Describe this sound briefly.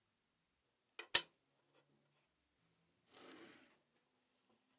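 A few scattered clinks and knocks of metal parts being handled, with one sharp, loud strike.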